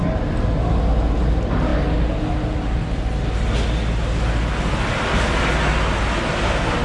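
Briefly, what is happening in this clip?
Fish market hall ambience: heavy wind rumble on the microphone over a steady hubbub with faint distant voices.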